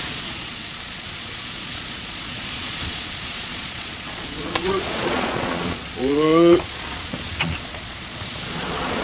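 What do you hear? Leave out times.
Steak searing on a hot gas flat-top griddle: a steady sizzle throughout.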